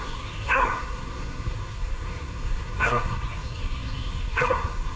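A dog barking in the distance: four faint, short barks, irregularly spaced over about five seconds.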